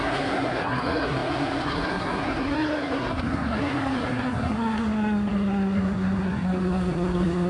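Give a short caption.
Racing sidecar's engine heard from an onboard camera at speed.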